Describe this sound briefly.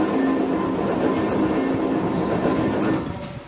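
Chicago 8-foot, 55-ton mechanical press brake (model 68-B, mechanical clutch) running.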